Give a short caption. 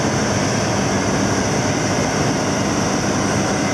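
1998 EarthSaver P13 wood-processing machine running steadily.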